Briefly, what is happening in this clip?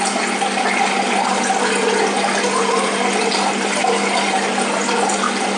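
Aquarium water running and splashing steadily, with a steady low hum underneath.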